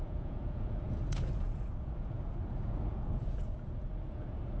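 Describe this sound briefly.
Car driving at highway speed: a steady low rumble of tyres and engine.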